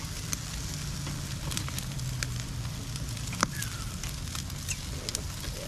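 Food cooking on a grill over a fire: a steady sizzle with scattered sharp crackles and pops.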